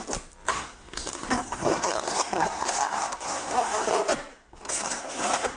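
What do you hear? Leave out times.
Latex modelling balloon being handled and twisted into shape, rubbing and crinkling in irregular bursts.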